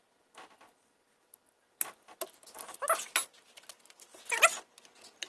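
Small metal clicks and taps of needle-nose pliers working the choke linkage of a Johnson 15 HP outboard, with two short wavering whines about two and a half and four and a half seconds in.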